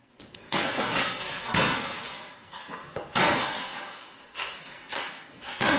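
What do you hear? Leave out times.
Kicks and strikes landing on a hanging heavy bag.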